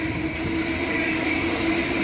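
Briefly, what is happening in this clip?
Freight train of empty flat wagons rolling past at close range: steady wheel and rail noise.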